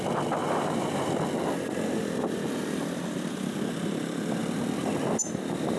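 Motorcycles riding along a road: steady engine and road noise mixed with wind on the microphone, with a short sharp click about five seconds in.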